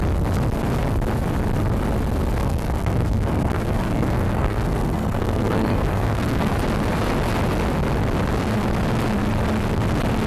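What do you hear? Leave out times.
Cheerson CX-20 quadcopter's four motors and propellers running steadily in flight, heard up close from the onboard camera as a loud, even drone with a low hum.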